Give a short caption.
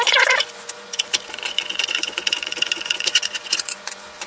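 Squeaking and scraping as a screwdriver backs screws out of a UPS's sheet-steel case, including one long steady squeal.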